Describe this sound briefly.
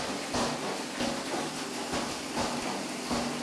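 A 20 HP three-phase UPVC pipe grinder running steadily.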